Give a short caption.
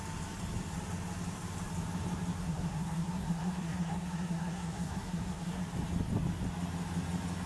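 A 2001 Dodge Ram 1500's 3.9L V6 engine idling steadily, with a faint thin whine above the engine hum.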